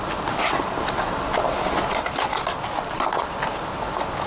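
Crinkling and crackling of a small cardboard box of thin sanitary pads and their plastic wrappers being opened and handled, with scattered sharp clicks.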